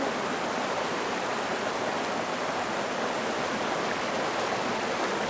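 Steady rush of a mountain creek's flowing water.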